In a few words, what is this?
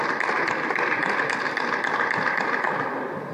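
clapping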